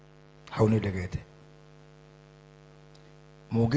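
Steady electrical mains hum through the sound system, with a man's voice over the microphone in two short bursts, about a second in and just before the end.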